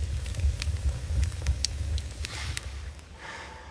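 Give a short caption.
Meat steaks sizzling on a cast-iron grill grate over a fire.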